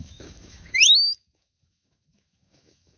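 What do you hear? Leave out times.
A herd of cattle being driven by a herding dog: a steady scuffling of hooves over dry dirt and brush with many small knocks.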